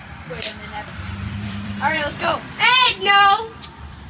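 A single sharp smack or click about half a second in, then a child's voice making two loud, high-pitched wordless sounds in the second half, each rising and falling in pitch.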